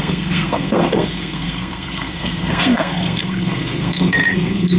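Metal forks clinking sharply against a plate several times near the end, with a couple of dull knocks about a second in, over a steady low hum.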